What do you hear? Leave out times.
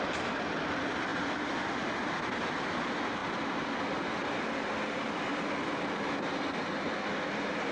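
A Swiss Federal Railways electric locomotive and its passenger coaches rolling past along the platform.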